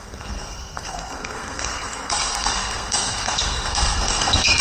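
Table tennis rally: the celluloid ball clicking off bats and table a couple of times a second from about two seconds in, echoing in a sports hall. Sports shoes squeak on the hall floor near the end.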